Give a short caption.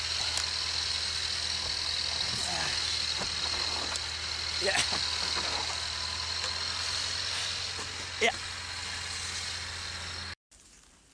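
Car engine idling steadily with a low hum and a thin high tone above it, while a snow brush scrapes across the snow-covered car in a few short strokes.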